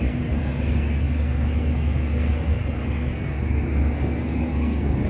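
Hong Kong Light Rail Phase III light rail vehicle running, heard on board: a steady rumble of wheels on rail with a steady hum. A deep low rumble under it drops away about five seconds in.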